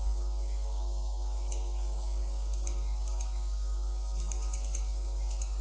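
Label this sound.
electrical hum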